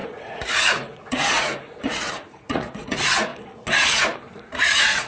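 A flat metal scraper being dragged in short strokes, about one a second, along the edge of an automatic transmission's oil pan. It is scraping through the factory silicone sealant that holds the pan on in place of a gasket.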